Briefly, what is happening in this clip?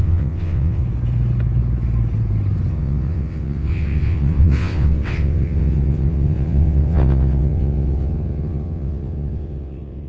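A steady low mechanical hum like a small engine running, with a few short clicks and rustles.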